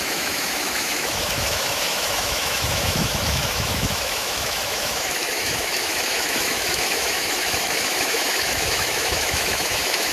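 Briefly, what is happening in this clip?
Shallow stream running over rocks, with water splashing as hands swish lettuce leaves back and forth in it.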